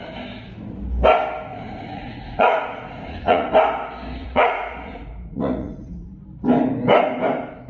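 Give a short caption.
A dog barks repeatedly in short, sharp barks, mostly in quick clusters of two to four, at its own reflection in a mirror.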